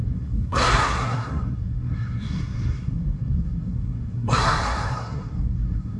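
A woman breathing out hard twice, about four seconds apart, with a fainter breath between, as she presses dumbbells up from lying on her back: exhaling on the effort of each press.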